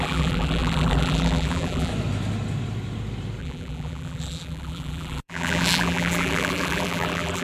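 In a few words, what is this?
vehicle engine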